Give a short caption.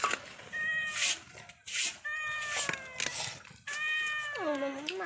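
A domestic cat meowing several times, each call falling in pitch, with a few short clicks between the calls.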